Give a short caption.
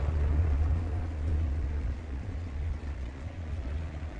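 Heavy rain falling, a steady hiss over a low rumble, growing gradually quieter.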